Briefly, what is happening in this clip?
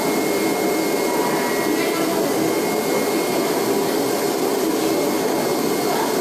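Vacuum hold-down blower of a flatbed CNC cutting table running steadily: an even rushing hum with a thin high whine held over it.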